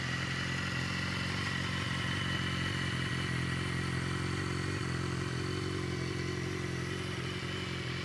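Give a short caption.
BMW S1000RR's inline-four engine idling steadily.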